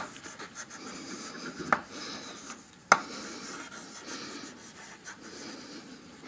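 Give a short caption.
Chalk writing on a blackboard: faint scratching.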